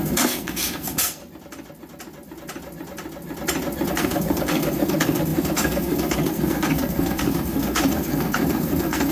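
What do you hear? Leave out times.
A 1915 Majestic 5 hp hit-and-miss engine, a Waterloo Boy contract engine, running with a fast, even mechanical clatter.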